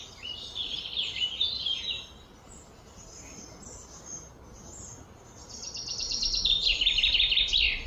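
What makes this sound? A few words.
bird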